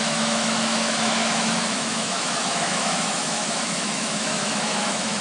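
Nilfisk BA531D scrubber dryer running, with the steady whirring rush of its suction motor. A faint low hum under it drops out about two seconds in.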